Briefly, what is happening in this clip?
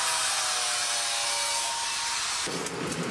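Coal forge fire burning around a sword blade: a steady rush with many quick crackles and pops from the burning coals.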